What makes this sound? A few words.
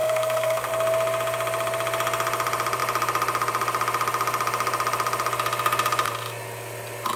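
lathe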